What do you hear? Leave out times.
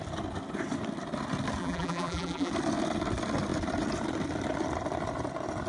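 Wheelbarrow being pushed, its wheel rolling over the ground with a steady rattling rumble and small clicks.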